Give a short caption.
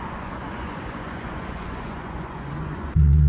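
2003 Audi RS6's stock twin-turbo 4.2-litre V8 heard from inside the cabin, running under light load.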